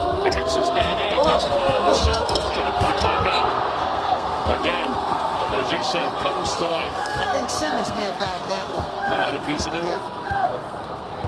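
A basketball being dribbled on a hardwood court, with repeated short squeaks of sneakers on the floor as players move.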